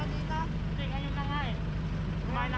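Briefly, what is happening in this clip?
Steady low hum of an idling vehicle engine under conversational speech.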